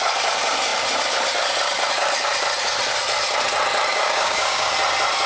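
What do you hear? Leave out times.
Radio-controlled model truck running: a steady whine of small electric motors and gearing, wavering a little in pitch, with a constant rattle.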